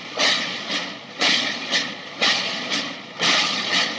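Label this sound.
drum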